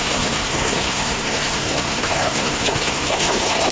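Hot oil sizzling in an iron kadhai, a steady hiss with scattered crackles that grow more frequent near the end as the oil starts to bubble.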